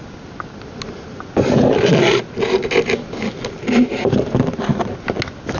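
Scraping and rubbing with scattered clicks as a Red Widow firecracker's paper-and-tape body is turned over and handled against a tabletop. The handling starts about one and a half seconds in, after near quiet.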